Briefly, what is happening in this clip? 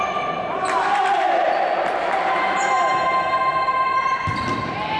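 Basketball bouncing on a gym floor during live play, with players' shouts and sneaker squeaks echoing in a large sports hall.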